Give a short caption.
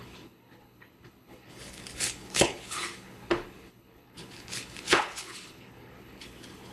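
Knife cutting a yellow onion: a handful of irregular knocks and scrapes, not a steady chopping rhythm.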